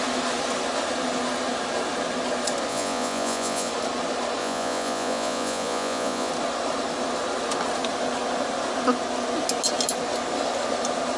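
Small metallic clicks and clinks of a flaring tool's clamp bar and yoke being handled and fitted onto 1/4 inch copper tubing, a few about two and a half seconds in and a louder cluster about eight and a half to nine and a half seconds in, over a steady background hum.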